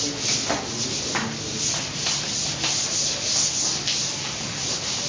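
Blackboard duster wiping chalk off a blackboard: soft, repeated back-and-forth rubbing strokes, about two a second.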